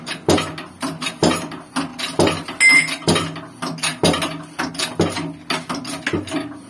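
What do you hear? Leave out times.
Hydraulic shop press being worked to press a new wheel bearing onto a Mitsubishi L300 rear axle shaft.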